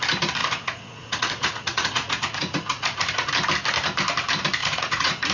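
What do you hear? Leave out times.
Fast, continuous typing on a bolt-modded IBM Model M Space Saving Keyboard.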